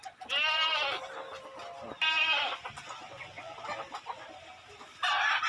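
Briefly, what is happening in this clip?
Chickens clucking.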